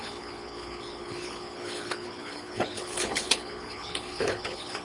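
Hands working the plastic parts of a disassembled Epson L3110 inkjet printer around its print-head carriage. A scatter of short clicks and rattles starts a little under three seconds in, over a faint steady hum.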